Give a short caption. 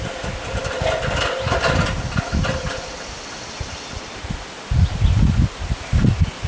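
Wind gusting over the microphone in irregular low rumbles, with aspen leaves rustling.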